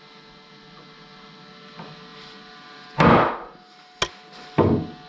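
Hammer blows on a steel offset pricker set in the peg hole of an oak brace joint, marking the drawbore offset: one heavy knock about three seconds in, then a sharp click and a lighter knock. A faint steady hum runs underneath.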